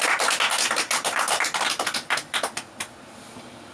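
Small audience clapping, dense at first and thinning to a few last claps that stop about two and a half seconds in.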